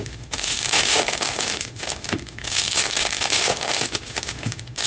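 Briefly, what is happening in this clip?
Foil wrappers of Bowman Sapphire baseball card packs crinkling in several bursts as the packs are handled.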